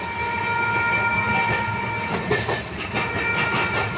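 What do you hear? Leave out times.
Passenger train running through a station, heard from inside a coach: a steady rumble with wheels clicking over rail joints and points.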